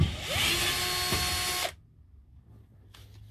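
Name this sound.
cordless drill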